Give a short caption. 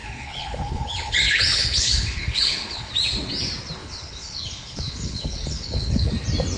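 Cattle mooing.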